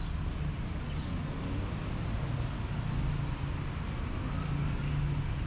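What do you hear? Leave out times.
Steady low rumble of city traffic, with a few faint high chirps over it.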